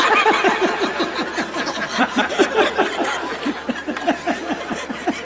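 Audience laughing, many voices together, dying down gradually toward the end.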